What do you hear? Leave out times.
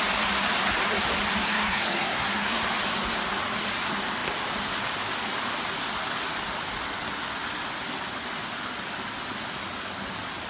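Rushing water of a waterfall and stream, a steady hiss that gradually grows fainter.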